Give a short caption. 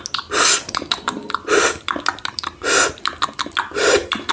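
Close-up ASMR mouth and hand sounds.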